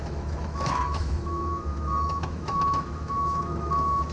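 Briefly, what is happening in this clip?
CAT mini excavator's diesel engine running steadily under load, with a few sharp knocks as the bucket strikes dirt and stone.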